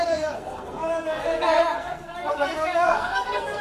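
Several people talking at once: overlapping, indistinct crowd chatter.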